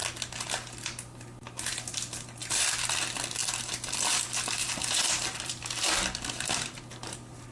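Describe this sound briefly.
Plastic and foil trading-card packs (Panini basketball packs) being handled and unwrapped, crinkling irregularly, with a few sharper, louder crackles.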